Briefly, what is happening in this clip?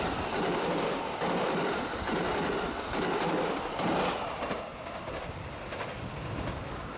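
JR West 681/683-series limited express electric train passing at speed, its wheels clattering over rail joints and points.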